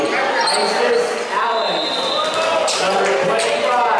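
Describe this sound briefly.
A basketball bouncing again and again on a hard concrete court floor, under the chatter and shouts of many voices, echoing in a large hall.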